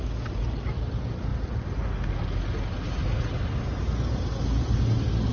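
Steady low rumble of a motor vehicle running nearby, growing slightly stronger near the end.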